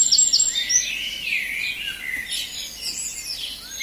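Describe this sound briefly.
Songbirds singing.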